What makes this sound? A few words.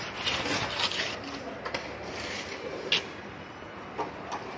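knocks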